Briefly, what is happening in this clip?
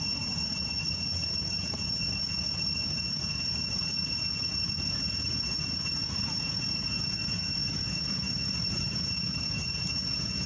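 A steady, high-pitched insect drone in one unbroken tone, over a low steady rumble.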